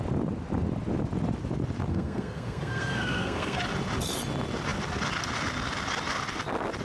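Steady rushing noise like wind on a microphone, with a few faint short whistles about two and a half seconds in.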